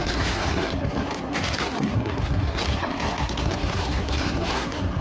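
Plastic courier mailer bag crinkling and rustling as hands open it and pull out the wrapped box inside, with irregular crackles throughout.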